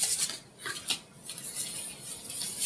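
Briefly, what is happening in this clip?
Tarot cards being shuffled and dealt onto a cloth-covered table: faint flicks, slides and taps of the cards.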